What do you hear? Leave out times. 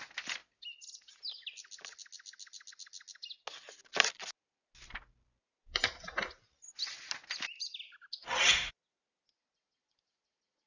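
Paper envelope being handled and opened: a string of separate paper rustles and tears.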